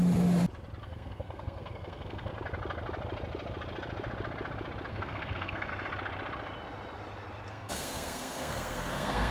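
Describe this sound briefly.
Diesel passenger trains pulling away under power, one after another. First a class 43 HST power car's engine running under load.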